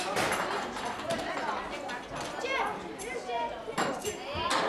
game where little rings had to be thrown on glass bottles, no one succeeded...